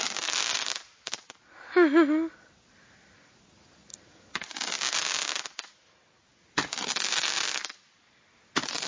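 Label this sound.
firework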